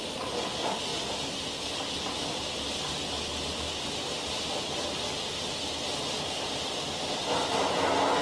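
Peak Tram, a cable-hauled funicular car, running down the track toward the station with a steady hiss. Its rumble grows louder about seven and a half seconds in as it draws near.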